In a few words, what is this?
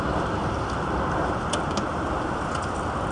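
car parts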